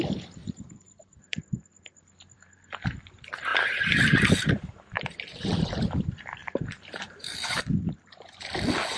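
A large snook splashing and thrashing at the water's surface in irregular bursts while it fights on the line, the loudest burst about halfway through.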